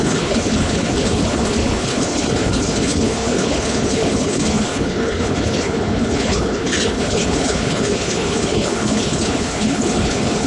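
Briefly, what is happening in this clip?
Tap water running steadily into a bathroom sink as hair bundles are washed under it.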